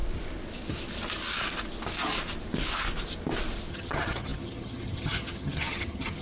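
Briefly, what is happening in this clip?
Crumbly scone dough being pressed together by gloved hands and cut with a metal bench scraper.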